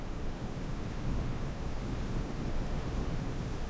Wellenstr., Wahnbek/Rastede - moor landscape, wind in shelter
moor landscape, strong wind heard in a shelter
(Sony PCM D50, Primo EM172)
Landkreis Ammerland, Niedersachsen, Deutschland